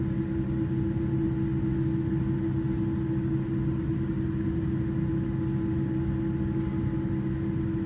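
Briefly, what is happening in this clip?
Cabin noise of a Boeing 787-8 taxiing, its GE GEnx engines at idle: a steady low hum with a held drone tone and no change in power.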